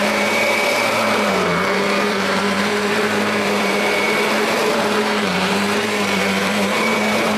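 Kirby upright vacuum cleaner running on a rug, a steady motor hum with a high whine above it; the hum dips briefly in pitch twice.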